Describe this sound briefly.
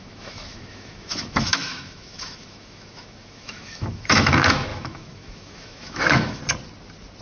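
A black cotton garment rustling and rubbing as it is handled and pulled over a plastic embroidery hooping fixture, in five or six short bursts with light knocks.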